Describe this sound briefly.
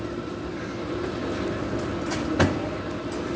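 A fire truck's engine running steadily.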